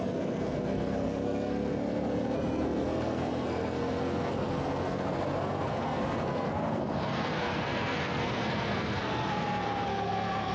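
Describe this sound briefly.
Honda Africa Twin CRF1000L's parallel-twin engine running at road speed under a steady rush of wind on the microphone.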